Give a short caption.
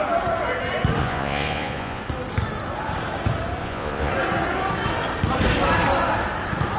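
Volleyball game sounds in a large indoor sports hall: balls thudding and bouncing.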